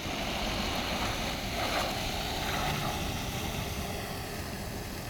Sound effects > Vehicles
A bus leaving in Tampere, Finland. Recorded with OnePlus Nord 4.